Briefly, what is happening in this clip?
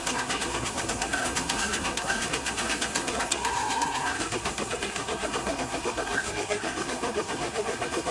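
Hunslet saddle-tank steam locomotive Trangkil working a passenger train, running with a rapid, steady exhaust beat.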